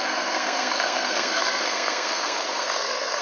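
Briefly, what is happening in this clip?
Vario SA-341/342 Gazelle large electric scale model helicopter flying: steady whine of its electric drive and rotors over a rushing hiss.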